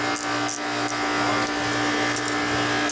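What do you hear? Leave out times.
Steady machinery hum with several fixed tones and a low pulsing drone, from other machinery running in the boat's engine room. Over it come scattered light clicks and clinks as the discharge hose and elbow fitting are worked off the seawater pump by hand.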